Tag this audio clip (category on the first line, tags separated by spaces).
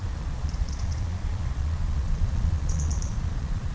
Soundscapes > Nature
raspberry-pi nature soundscape field-recording phenological-recording meadow alice-holt-forest natural-soundscape